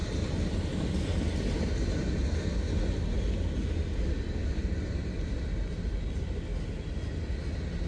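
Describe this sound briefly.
Freight cars of a passing CSX manifest train, covered hoppers and tank cars, rolling by with a steady low rumble of steel wheels on rail.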